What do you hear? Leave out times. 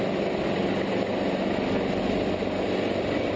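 Hughes 269B helicopter's piston engine and rotor running steadily, an even mechanical noise with no change in pitch.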